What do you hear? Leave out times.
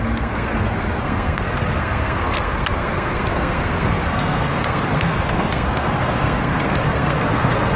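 City road traffic, a steady rushing hiss of passing vehicles.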